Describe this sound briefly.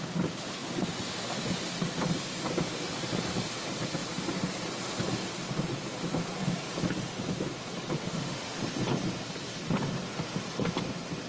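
Automatic car wash heard from inside the car: a steady rain-like hiss of water jets and spray on the body and windshield.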